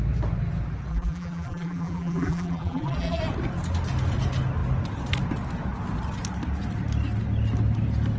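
A goat bleats once, a wavering call about two and a half seconds in, over a steady low motor hum. Two sharp clicks come later.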